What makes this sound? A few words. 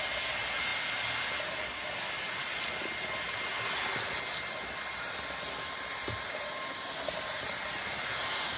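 vacuum cleaner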